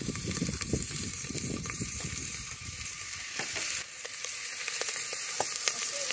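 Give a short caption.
Beef sizzling as it browns in a cast-iron pot, with a steady frying hiss and scattered clicks and scrapes of stirring.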